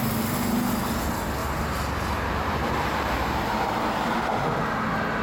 Sound effects > Vehicles
41s cars sound
car, vehicle, vroom